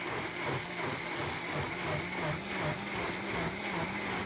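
High-powered countertop blender running at full speed, pureeing frozen mango, peaches, banana and kale with water. The motor's pitch wobbles in an even rhythm about twice a second as the thick mix churns.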